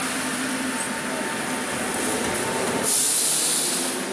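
Moscow metro train standing at the platform with its doors open, giving a steady hum and hiss from its on-board equipment. About three seconds in a louder hiss rises and lasts about a second.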